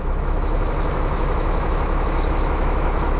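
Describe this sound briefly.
Semi-truck diesel engine running under load as the tractor-trailer pulls forward from a stop, tugging against the trailer to check the coupling.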